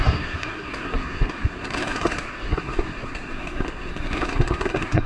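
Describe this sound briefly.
Enduro dirt bike engine running on a rough trail, revving up and down, loudest in two long stretches.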